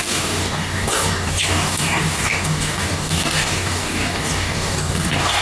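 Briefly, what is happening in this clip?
A person slurping rice noodles and broth from a glass bowl in three long slurps.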